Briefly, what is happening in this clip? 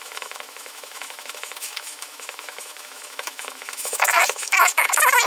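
A hand brushing eraser crumbs off a sheet of drawing paper.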